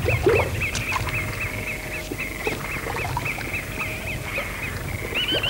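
An animal calling in a fast, regular run of short high chirps, about four a second, which changes to a higher, quicker series of chirps near the end. A brief, louder, lower sound comes about half a second in.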